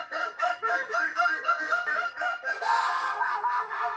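A man's high-pitched laughter in quick, even pulses, about five a second; near three seconds in it turns into a denser, higher stretch of laughing.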